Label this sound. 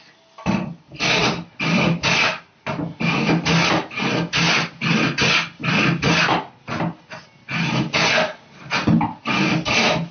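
hand plane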